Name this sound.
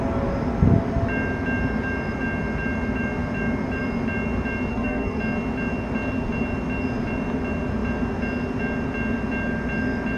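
train horn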